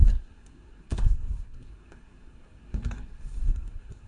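Computer keyboard keystrokes and mouse clicks during code editing: a few separate taps with pauses between them, over a faint steady hum.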